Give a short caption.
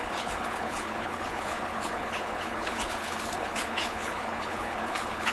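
Chihuahuas' paws scrabbling and rustling on a soft blanket while they play-wrestle: irregular light scratches and ticks over a steady hiss.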